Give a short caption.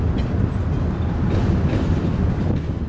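A train rolling along the track, its wheels clicking over the rail joints over a continuous low rumble.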